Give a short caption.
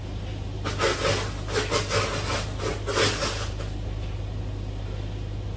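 Plastic-bagged ice candy being handled and laid into a chest freezer: scattered light knocks and rustles.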